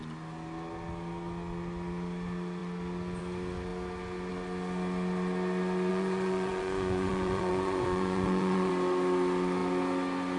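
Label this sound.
outboard motor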